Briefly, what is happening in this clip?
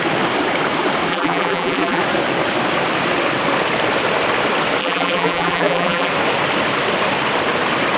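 Small rocky forest brook babbling steadily over stones, a continuous rush of water. One brief sharp click late on.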